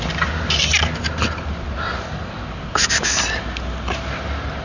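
A domestic cat gives a short meow about a second in. About three seconds in there is a brief crinkling rustle of a plastic bag.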